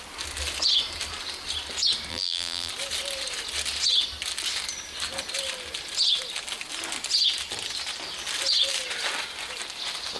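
Birds calling: a string of short, high, falling chirps about once a second, with fainter, lower calls in between.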